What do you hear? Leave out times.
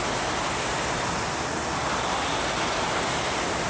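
Several Concept2 indoor rowing machines' air-fan flywheels whooshing as they are rowed.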